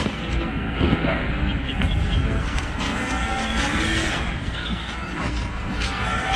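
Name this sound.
motor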